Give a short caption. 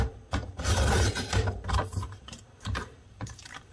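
Fiskars sliding paper trimmer cutting a strip of card.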